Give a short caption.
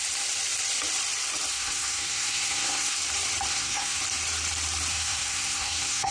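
Chopped onions sizzling steadily in hot oil in a frying pan as they are stirred with a wooden spoon.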